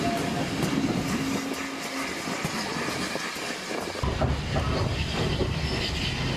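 Heritage railway passenger train running along the track, with the clicks of wheels over rail joints over a steady running noise. About four seconds in, the sound turns to a deeper rumble, as heard from inside the carriage.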